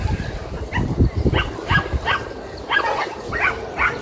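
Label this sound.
dog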